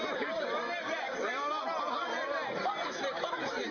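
A group of young men talking and shouting over one another: loud, overlapping crowd chatter.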